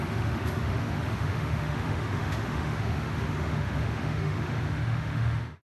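Steady low rumbling background noise of an indoor shooting range, with a couple of faint knocks, cutting off suddenly about five and a half seconds in.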